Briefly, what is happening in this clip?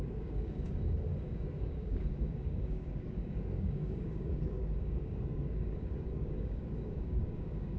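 Steady low rumble inside the cabin of an Airbus A320-200 taxiing on the runway, with a faint steady whine from its idling jet engines.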